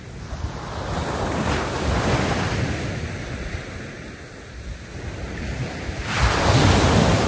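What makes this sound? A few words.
waves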